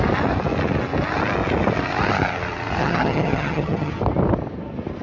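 Gusty wind rushing over the microphone, rising and falling in strength, with no steady tone under it.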